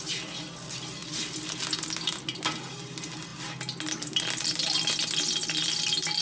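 Cooking oil sizzling and crackling in a large aluminium wok while a spatula stirs and scrapes across the metal bottom. The sizzle grows louder about three and a half seconds in, over a low steady hum.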